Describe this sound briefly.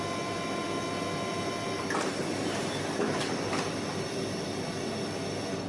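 Double-deck RER C electric multiple unit (Z20500 and Z20900 in multiple) standing at the platform, its electrical equipment giving a steady hum with several whining tones.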